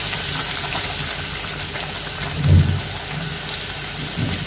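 A pot of thick rice-and-bean khichdi simmering on low heat with a soft, steady hiss, while a spatula stirs and lifts it, giving a dull knock about two and a half seconds in and a fainter one near the end.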